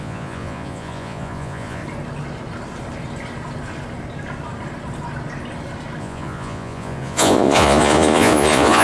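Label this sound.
applause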